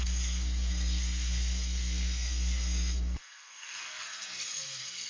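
Electric angle grinder running on a concrete-block wall: a loud, steady hum with a high hiss that cuts off abruptly about three seconds in. It is followed by a quieter, rough scraping hiss.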